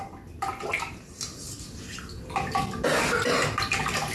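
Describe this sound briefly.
Small spoon stirring a shallow pool of warm water, honey and yeast in a stainless steel mixer bowl: faint scrapes and light clinks against the metal.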